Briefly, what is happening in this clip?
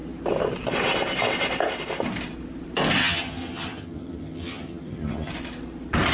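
Kitchen prep sounds: a knife cutting sweet potato on a plastic cutting board, with clinks and knocks of dishes and utensils.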